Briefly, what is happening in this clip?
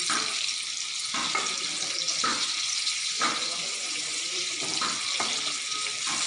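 Battered chicken pieces deep-frying in hot oil: a steady high sizzle with occasional faint crackles.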